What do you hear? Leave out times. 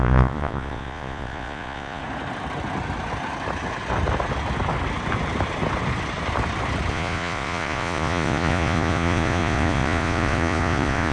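Heavy-truck diesel idling steadily: the Kenworth T680's Cummins X15 inline-six.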